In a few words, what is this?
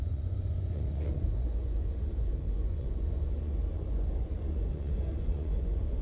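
diesel locomotive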